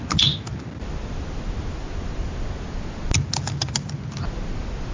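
Computer keyboard typing, faint: a few keystrokes at the start, then a quick run of about eight keys a little past the middle.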